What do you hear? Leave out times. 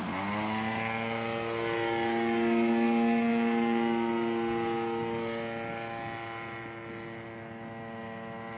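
O.S. GT55 two-stroke gasoline engine driving the propeller of an RC model airplane in flight, its note rising and falling as the throttle changes and the plane moves about.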